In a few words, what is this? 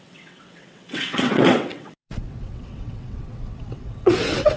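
dog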